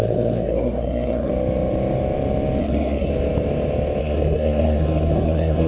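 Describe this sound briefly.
BMW F800GS parallel-twin engine running under way, with wind and road noise on the camera.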